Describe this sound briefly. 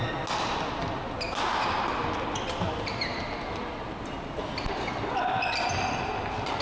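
Badminton shoes squeaking on the court mat in short high chirps, with a few sharp racket strikes on the shuttlecock.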